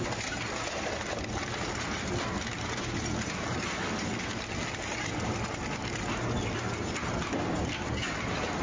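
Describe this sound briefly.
Twin-shaft industrial shredder's hooked rotors chewing through wooden planks and a metal wheel rim: a loud, steady grinding with dense crackling and snapping throughout.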